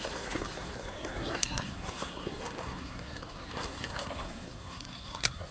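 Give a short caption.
Creek water running and splashing.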